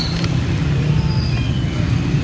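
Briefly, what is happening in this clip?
Street cats meowing a few times over a steady low rumble.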